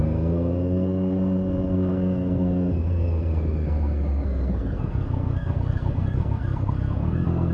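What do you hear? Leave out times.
Superbike engine running under the rider on a winding road.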